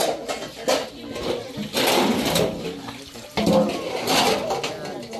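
Water from a garden hose splashing onto dishes and into a large aluminium basin as they are rinsed, swelling twice, about midway and again near the end, with a few sharp clinks of pots and dishes.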